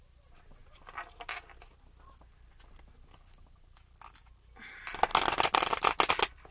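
A deck of tarot cards being handled and then shuffled: quiet handling at first, then a dense, rapid flutter of card edges for about a second, starting a little under five and a half seconds in.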